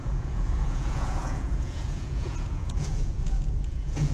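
Car on the road: a steady low rumble of driving, with a few short knocks, the loudest about four seconds in.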